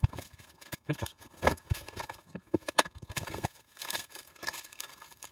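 Irregular light knocks and clicks of a piston and small parts being handled and set down on a workbench, with rustling of a plastic bag and a shop towel.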